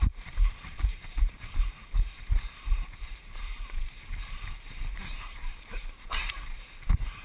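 Thuds of running footsteps jolting a body-worn camera, about two to three a second, over a rushing of wind noise on the microphone; a single louder knock near the end.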